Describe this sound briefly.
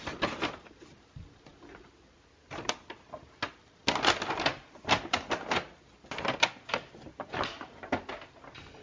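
Rustling and knocking of things being handled by hand: a fabric storage box being folded and children's shoes being put into a paper shopping bag. It comes in irregular spells of rustling with sharp knocks, with short quiet gaps between.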